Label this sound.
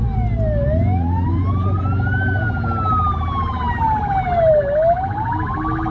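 siren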